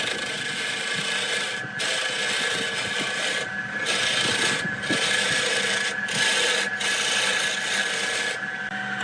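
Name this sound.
wood lathe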